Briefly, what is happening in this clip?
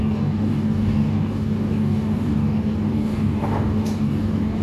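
Steady low hum of room machinery such as an air conditioner.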